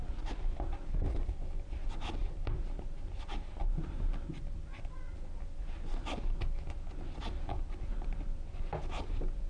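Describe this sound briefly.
Crochet hook working macrame yarn: soft rubbing of the yarn and irregular light clicks as stitches are pulled through.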